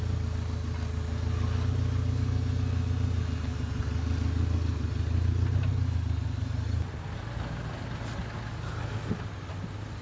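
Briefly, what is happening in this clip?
Suzuki Samurai engines running at low revs as the rigs crawl over boulders, the low rumble swelling and easing with the throttle.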